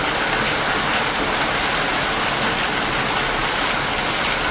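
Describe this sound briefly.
Steady rain falling, an even, unbroken hiss with no let-up.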